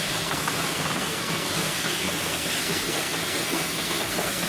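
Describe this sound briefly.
Steam locomotive running, a steady rush of steam hiss and rail clatter.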